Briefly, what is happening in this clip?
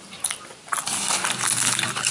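Close-up eating sounds: kochuri and chana alu sabji being chewed, with many short, irregular wet mouth clicks.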